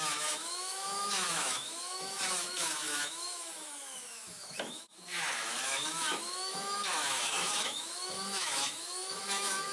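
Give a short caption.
Handheld electric power planer shaving down a wooden hurley blank in quick repeated passes, its motor pitch sagging as each cut bites and rising again between strokes.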